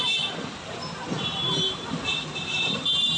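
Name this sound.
vehicle horn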